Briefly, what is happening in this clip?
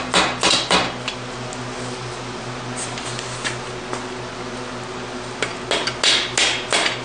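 A mallet tapping steel main bearing caps down onto a V8 engine block to seat them over the crankshaft before torquing.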